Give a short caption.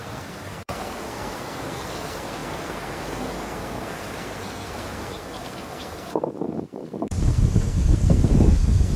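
Outdoor ambience among trees.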